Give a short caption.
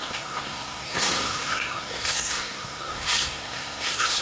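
Stainless steel bowls and plates being handled, giving a series of short clanks and scrapes.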